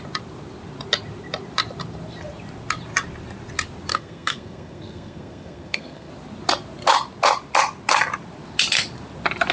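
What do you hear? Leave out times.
Sharp metallic clicks and clinks of hand tools and brake springs as the old shoes are worked off a Proton Wira's rear drum brake.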